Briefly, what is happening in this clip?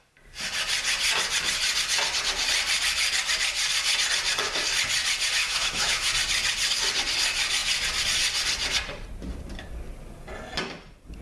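Transmission valve body casting being flat-sanded with a hand-held abrasive stone over an oily surface.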